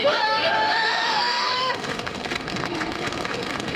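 Voices of yosakoi dancers shouting one long held call together for about two seconds; it cuts off suddenly, leaving quieter crowd noise with light clicks.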